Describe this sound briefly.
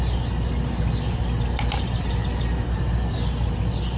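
Morning outdoor ambience.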